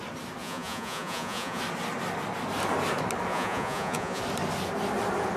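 A paintbrush's bristles rubbing and scraping across a stretched canvas in a steady rasping stroke, with a few light clicks.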